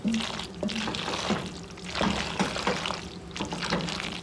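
Wooden spoon stirring a full pot of cooked pasta in an enamelled Dutch oven: wet squelching and scraping strokes, about two a second.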